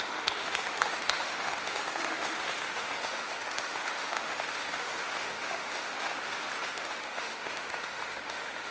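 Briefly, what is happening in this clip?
Audience applauding.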